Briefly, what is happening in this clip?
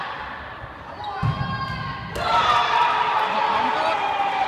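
Volleyball being played in a sports hall: the ball struck and bouncing on the court and players calling out to one another, all with the hall's echo.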